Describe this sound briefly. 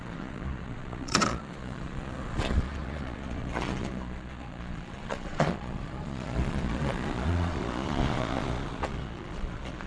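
Honda Super Cub C125's single-cylinder engine running as the bike is ridden, with several sharp knocks standing out over the steady engine sound.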